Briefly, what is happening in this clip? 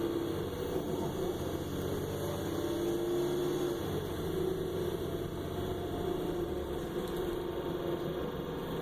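Cabin sound of a 2009 Orion VII transit bus under way: the engine and drivetrain run under load, their pitch rising and falling gently as the bus speeds up and eases off, over a steady rumble of road noise.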